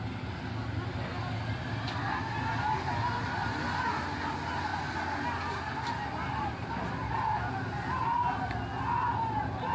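A steady low engine drone, with distant voices calling out over it.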